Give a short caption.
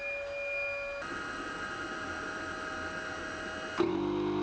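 Stermay HT-782 two-stage electric pump running steadily as it inflates a PVC boat, on its low-pressure first stage.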